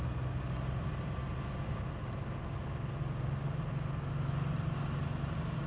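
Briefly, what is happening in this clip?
P-pump turbo-diesel pickup engine pulling steadily at highway speed under heavy throttle, its fueling turned down to a 7 PSI boost signal by an in-cab tuner. Its note climbs slowly as the truck gains speed, under steady wind and tyre noise on the outside-mounted microphone.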